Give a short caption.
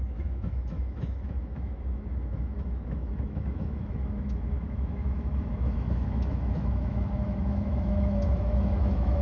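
MRS AC44i diesel-electric locomotive passing close.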